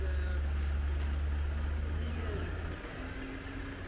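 A loud, steady low rumble that stops abruptly about three seconds in, with faint voices of people nearby.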